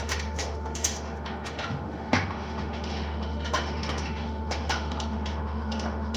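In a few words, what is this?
aluminium sections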